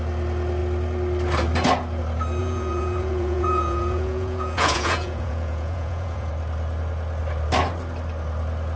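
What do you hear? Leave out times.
CAT skid steer's diesel engine running under load.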